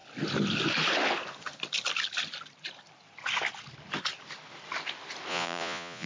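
Shallow surf washing and sloshing over wet sand at the water's edge, with splashing and a few sharp knocks as feet step through the wash.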